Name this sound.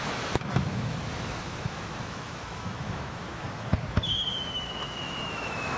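fireworks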